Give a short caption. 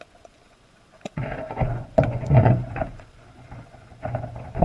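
Wire box crab trap knocking and rattling in a series of jolts, heard muffled underwater through a GoPro housing, as the salmon-head bait inside is jerked about.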